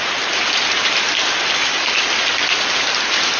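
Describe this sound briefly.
Steady rain falling on a window: a constant hiss with many scattered sharper drop ticks.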